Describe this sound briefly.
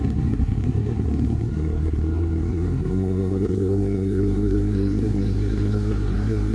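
Kawasaki Ninja 1000's inline-four engine cold-started through a cheap aftermarket stainless steel dual exhaust.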